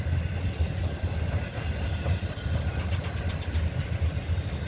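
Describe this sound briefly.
CSX intermodal freight train's double-stack and trailer cars rolling past.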